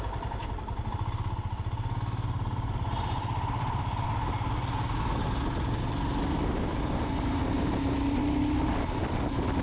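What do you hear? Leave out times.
Motorcycle engine running steadily while riding.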